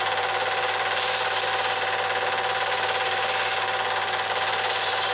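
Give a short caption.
Cine film projector running steadily: a continuous mechanical whirr with a steady whine.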